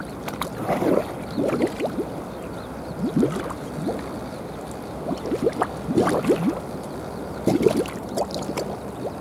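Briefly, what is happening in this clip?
Sea water lapping and sloshing at the surface.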